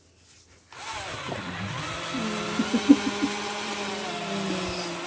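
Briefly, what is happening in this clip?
Cordless drill-driver boring slowly into a live bonsai trunk to make the hole for a drill graft.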